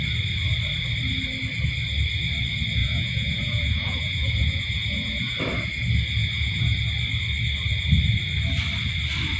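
Steady high-pitched chorus of night insects, continuous with no breaks, over a low background rumble.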